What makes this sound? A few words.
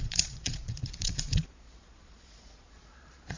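whisk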